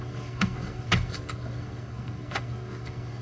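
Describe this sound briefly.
Scattered small plastic clicks and knocks from a car's plastic trim part being handled and adjusted, over a steady low hum.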